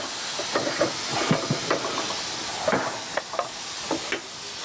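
Steady hiss with about five scattered knocks and clanks as a wide tire is worked on a Ranger R980AT tire changer, its tools and levers striking the wheel.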